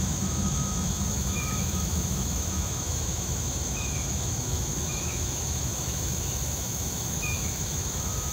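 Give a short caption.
Outdoor insect chorus: a steady high-pitched drone.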